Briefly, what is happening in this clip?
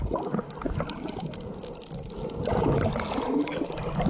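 Muffled underwater sound picked up by a submerged camera: water gurgling and bubbling around a swimmer in fins, with a few dull thumps from her movements.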